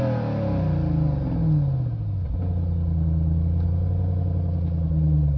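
Car engine heard right at the exhaust tailpipe, its revs falling away over about two and a half seconds after a hard rev. It then settles into a steady idle, with a slight rise in revs about five seconds in.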